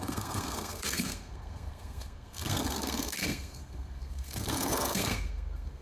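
Handling of toy cars and their packaging: three rasping strokes about a second long, each ending in a sharp click.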